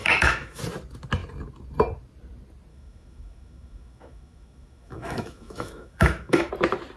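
Light clicks and knocks from handling a plastic vegetable-oil bottle and a glass measuring cup while oil is poured in. The pouring itself is almost silent. One sharper knock comes a little after five and a half seconds in.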